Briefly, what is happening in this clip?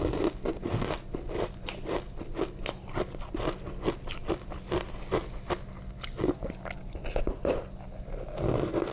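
Ice coated in matcha powder being bitten and chewed.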